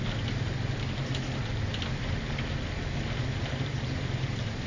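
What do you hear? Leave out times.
Heavy rain pouring down onto a flooded paved lot: a steady hiss with a strong low rumble underneath and scattered ticks of drops.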